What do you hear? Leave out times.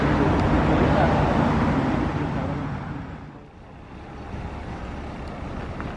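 Diesel engine of an Ikarus 280 articulated city bus running as the bus comes in to the stop.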